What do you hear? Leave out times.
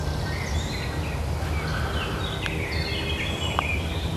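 Woodland ambience: wild birds chirping and calling here and there over a low, steady background rumble.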